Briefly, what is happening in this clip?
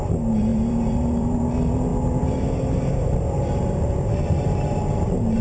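Mercedes SL 65 AMG's twin-turbo V12 at full-throttle acceleration from a standstill, heard from inside the cabin. The engine note climbs steadily through each gear and drops back at every upshift, with the shifts coming further apart as speed builds.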